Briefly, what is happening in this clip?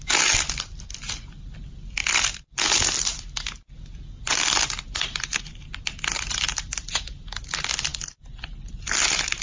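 Marbled modelling clay cracking and crunching as hands squeeze and knead it.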